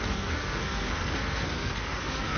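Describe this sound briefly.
A steady hiss like falling rain.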